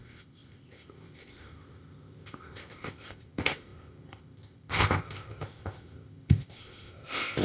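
Paper and cardstock being handled: a few short rustles and crackles, the loudest about halfway through, as a glued envelope booklet is pressed and folded by hand. A faint low hum runs underneath.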